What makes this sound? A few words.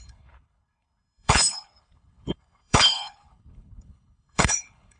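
gunshot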